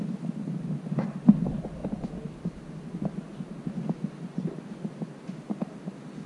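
Muffled low thumps about two to three times a second over a low rumble, with one louder knock about one and a half seconds in: footsteps and handling noise picked up by a handheld GoPro action camera carried at walking pace.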